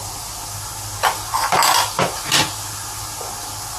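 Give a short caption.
Kitchenware knocking and clattering against a cooking pan.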